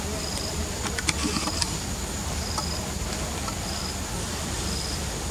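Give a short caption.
Forest insects.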